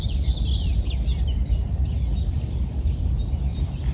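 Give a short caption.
Outdoor ambience of small birds chirping over a steady low rumble.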